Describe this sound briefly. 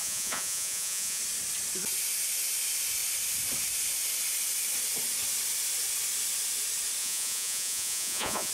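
Steady steam hiss on a steam locomotive's footplate.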